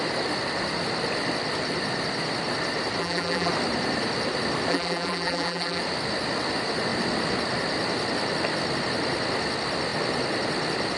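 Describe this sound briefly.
Insects chirping.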